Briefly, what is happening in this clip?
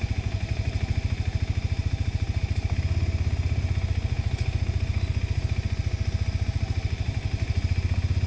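KTM 390 Adventure's single-cylinder engine running steadily as the motorcycle rides through slippery mud.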